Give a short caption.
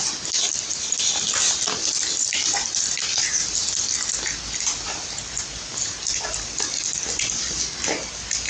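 Puppies licking and mouthing a person's fingers: faint, scattered wet smacks and small clicks, with a few sharper clicks among them.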